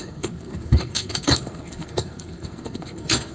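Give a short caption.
Wire cutters and pliers working on small metal and plastic lamp parts: an irregular run of sharp clicks, snips and snaps as wires are cut off and pieces are handled and set down on the workbench.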